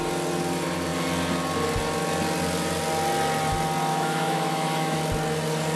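Gasoline plate compactor's small engine running steadily as the vibrating plate works over a gravel base, with a few short low thumps every second or two.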